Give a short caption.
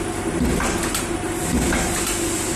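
Automatic PVC sheet hot stamping machine cycling.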